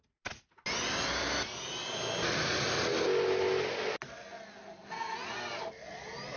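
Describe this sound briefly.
Hand tools on an old wooden drawer: scattered knocks and taps.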